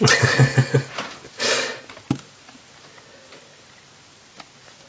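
A quick run of short breathy vocal pulses, like a brief chuckle, then a breath and a single sharp click of a plastic container being handled. Afterwards there is only a quiet room with a few faint ticks.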